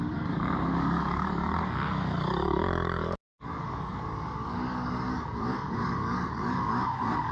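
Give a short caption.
Off-road dirt bike engines running and revving, the pitch rising and falling with the throttle.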